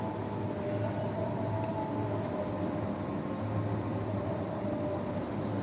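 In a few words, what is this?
vehicle interior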